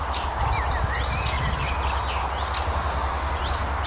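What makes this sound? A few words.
woodpecker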